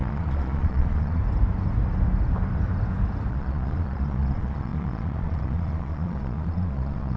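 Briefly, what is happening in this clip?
Outdoor ambience.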